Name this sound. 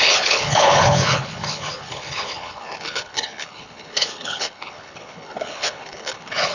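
work clatter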